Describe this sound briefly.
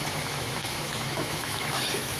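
Alu vadi deep-frying in hot oil in a small steel kadhai: a steady sizzle with scattered small crackles and a few louder pops.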